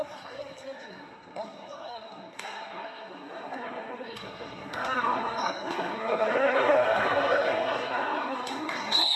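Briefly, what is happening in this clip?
Basketballs bouncing on a hardwood gym floor amid unclear shouting from players and spectators, echoing in the gym.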